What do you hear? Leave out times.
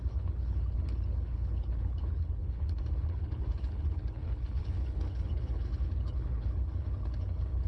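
Steady low rumble of a roofless Lincoln driving on a rough dirt road: engine, tyres and open-air wind noise together, unchanging throughout.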